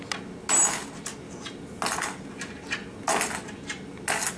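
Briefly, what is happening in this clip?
Small metal objects such as coins, nuts and washers dropped one at a time into a small cardboard box.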